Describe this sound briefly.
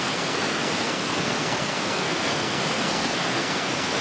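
A waterfall: water pouring and splashing in a loud, steady rush that does not change.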